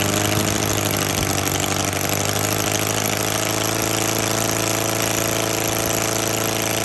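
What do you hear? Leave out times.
Westbury Seal 15cc four-cylinder, four-stroke model aero engine with spark ignition, running steadily with its propeller turning.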